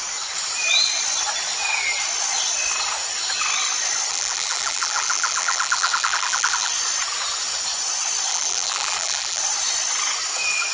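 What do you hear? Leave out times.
Natural outdoor ambience.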